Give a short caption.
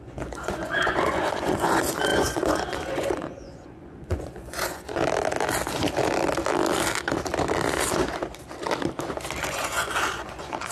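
Gingerbread biscuit packaging being handled and opened close to the microphone: crinkling and rustling in irregular spells with short pauses and a few sharp crackles.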